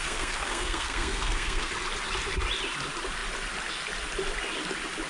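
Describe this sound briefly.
Steady outdoor hiss like water trickling in a stream, with a few short faint chirps.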